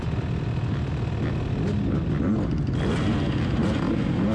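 Several motocross bikes idling on the start line with throttles being blipped, their engine notes rising and falling over one another, busier from about three seconds in.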